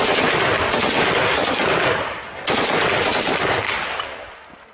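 Automatic gunfire: a long burst of rapid shots, then a second burst about two and a half seconds in that fades away near the end.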